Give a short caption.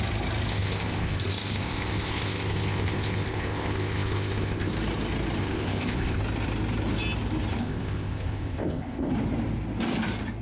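Diesel engines of a Mahindra Yuvo tractor and a JCB 3DX backhoe loader running steadily, a constant low drone.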